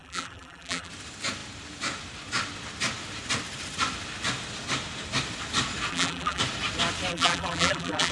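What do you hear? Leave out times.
Norfolk & Western 611, a J-class 4-8-4 steam locomotive, working under steam: regular exhaust chuffs over a steady steam hiss.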